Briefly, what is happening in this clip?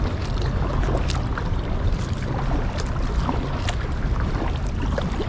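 Kayak paddling on a river: paddle strokes moving water, with irregular sharp drips and splashes over a steady low rumble.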